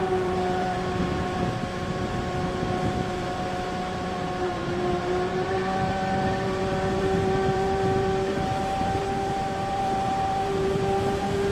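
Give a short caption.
Bixler 3 RC plane's electric motor and propeller whining in flight, heard close up from an onboard camera along with wind rush.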